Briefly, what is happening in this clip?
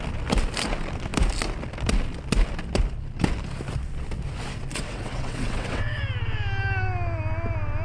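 Cauliflower stalks snapping and cracking as the heads are cut and broken off.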